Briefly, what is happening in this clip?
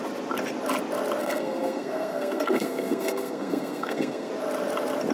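Juki sewing machine running, stitching an embroidered patch onto a denim jacket, with scattered clicks.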